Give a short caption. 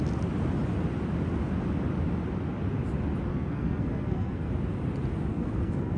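Steady low rumble of sea surf and wind on the microphone, even throughout with no distinct events.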